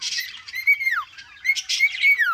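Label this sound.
cockatiel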